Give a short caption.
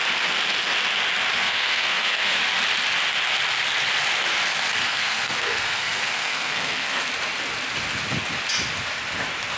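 Model trains running on a layout.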